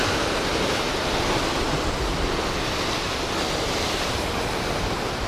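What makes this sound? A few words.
ocean waves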